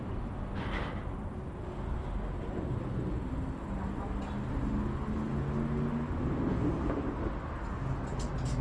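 Outdoor market and street ambience: a steady low rumble of traffic, with a short clatter about half a second in.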